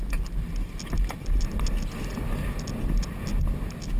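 Polo pony cantering on grass under a rider, heard from a rider-mounted action camera: irregular low thuds of hoofbeats and jolting, with scattered light clicks of tack.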